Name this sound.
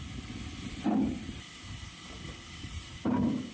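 wood pieces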